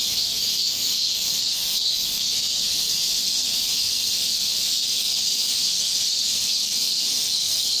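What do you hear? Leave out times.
A steady, high-pitched chorus of insects, with a fast pulsing trill.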